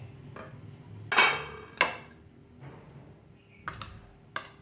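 A metal spoon clinking and knocking against a ceramic bowl a few times as raw chicken drumsticks are laid into yogurt marinade; the two sharpest clinks come about a second in.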